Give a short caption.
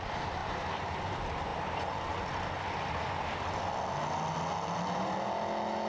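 Drag race car engines running loud at the strip.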